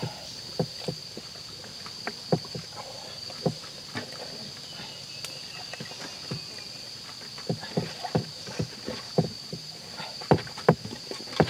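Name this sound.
turtle shell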